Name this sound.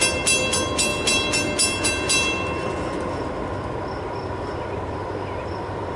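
train horn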